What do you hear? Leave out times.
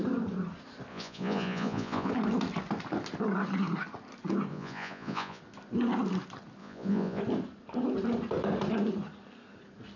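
Toy poodle growling in repeated bursts while shaking and tugging at a plush teddy in play, with a few sharp clicks mixed in.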